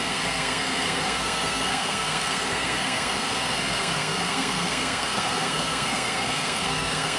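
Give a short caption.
Raise3D N2 Plus 3D printer's fans running steadily, an even hiss with a few faint steady high tones, while the left nozzle preheats before the print starts. No knocks are heard.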